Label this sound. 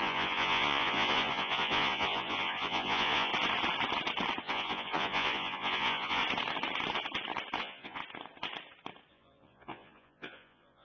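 firecrackers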